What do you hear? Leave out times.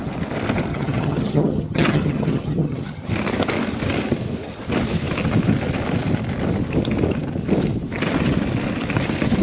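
Mountain bike rolling down a rough, stony dirt track: tyre noise over gravel and rocks with frequent knocks and rattles from the bike.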